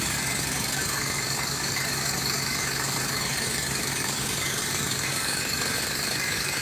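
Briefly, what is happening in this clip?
Truck-mounted water well drilling rig drilling with a down-the-hole air hammer: steady, loud machine noise of the rig's engine and compressor together with the hammer and the air blowing dust and cuttings out of the borehole.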